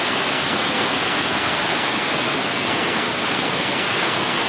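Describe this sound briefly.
Creek rapids and a waterfall in the canyon below, rushing steadily.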